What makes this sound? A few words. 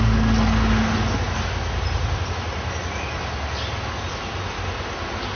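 drone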